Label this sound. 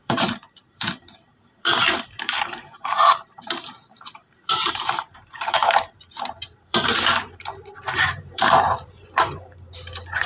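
spatula and wok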